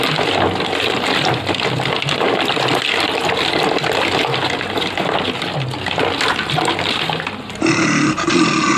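Water sloshing and splashing as a hand stirs through a tub of water full of plastic balls and toys, with small clicks of the balls knocking together. Near the end a short, louder sound of another kind cuts in and then stops abruptly.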